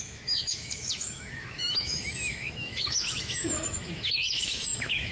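Birds singing: many quick, high chirps and whistles overlapping in a dense chorus, beginning abruptly.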